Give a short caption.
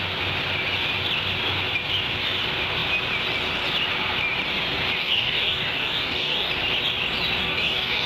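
Many small birds chirping and singing as a steady outdoor chorus over a faint hiss.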